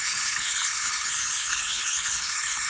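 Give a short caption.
Steady hiss of a pressurised cleaning jet working over foam-covered car pedals.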